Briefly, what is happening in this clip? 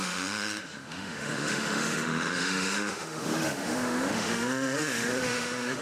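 Dirt-bike engines revving up and down, the throttle blipped on and off again and again as riders pick their way through a rough obstacle section.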